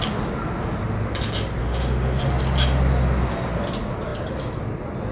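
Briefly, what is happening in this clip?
Scattered light metallic clicks and clinks of a castor-wheel foot bar and its fixing bolt knocking against the fins of an oil-filled radiator as the foot is fitted.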